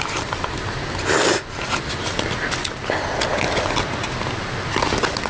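Handling noise from a duct-tape wristlet: small scattered clicks, crinkles and rustles as fingers work cards in its credit-card pockets. A short soft hiss comes about a second in.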